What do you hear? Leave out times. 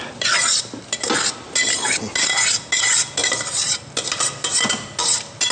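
A metal spoon scraping and clinking against the inside of a stainless steel pot as cooked rice is spooned out onto a plate.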